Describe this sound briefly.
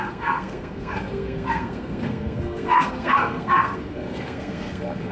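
A dog barking repeatedly in short barks.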